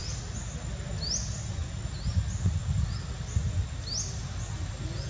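Short rising high-pitched chirps repeating a few times a second over a thin steady high tone, with a low rumble that swells in the middle.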